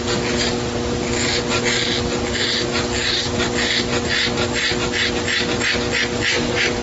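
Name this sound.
scissors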